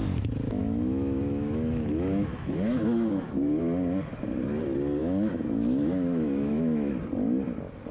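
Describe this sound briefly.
Two-stroke KTM 300 EXC enduro motorcycle engine being revved up and down over and over as the throttle is worked.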